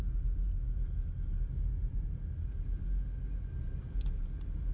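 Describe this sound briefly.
Inside a moving car.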